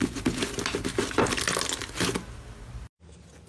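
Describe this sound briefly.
Hands kneading and squeezing a sticky slime in a glass bowl: dense, loud runs of wet crackles and pops as the slime is pressed and pulled.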